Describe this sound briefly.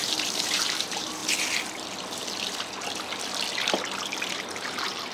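Water running from a tap and splashing in a sink, over a faint steady hum.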